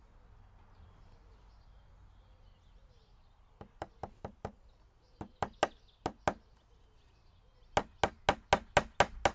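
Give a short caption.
Small hammer driving 3/4-inch frame nails into the wooden bars of a Hoffman beehive brood frame.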